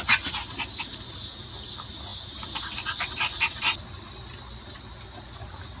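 Insects chirring steadily until about three and a half seconds in, when the chirring cuts off. Over it come scattered light clicks and snuffles as a small dog mouths and licks at a glass beer bottle.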